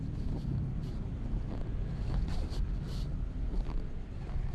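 Wind buffeting and handling noise on a phone's microphone as it is moved about: a steady low rumble with scattered knocks and scrapes.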